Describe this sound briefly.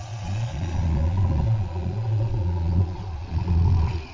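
Diesel engine of a JCB 3DX backhoe loader working as the loader arm raises a bucket of soil over a trailer.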